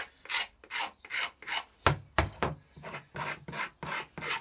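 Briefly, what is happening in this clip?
Utility-knife blade dragged lightly and repeatedly along the edge of a sanded plastic motorcycle pillion cover, scraping off the furry edges.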